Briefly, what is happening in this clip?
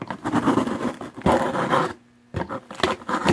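Clear plastic packing tape being cut at with scissors and peeled off a cardboard box: irregular tearing and crinkling of the tape, with short clicks and scrapes against the cardboard.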